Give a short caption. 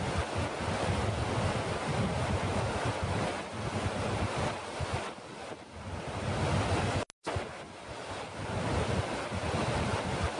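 Large, powerful waterfall: a heavy torrent pouring over a rock lip, a loud, steady rush of water with a deep fluttering rumble from wind buffeting the microphone.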